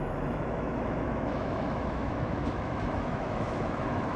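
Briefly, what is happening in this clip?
Fire engine's diesel engine running as it pulls away on a rain-wet street, with tyre hiss from traffic on the wet road.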